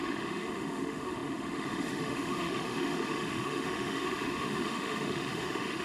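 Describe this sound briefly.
Gas brazing torch burning steadily with a continuous rushing hiss as its flame heats a copper pipe joint on the refrigerator compressor lines.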